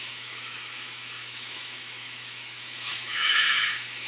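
A person sniffing deeply through the nose about three seconds in, smelling a candle's lid for its scent, over a faint steady room hum.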